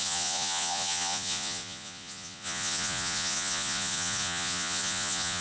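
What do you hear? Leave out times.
Sugar syrup bubbling and sizzling faintly in a nonstick pan as it cooks down toward caramel, not yet golden.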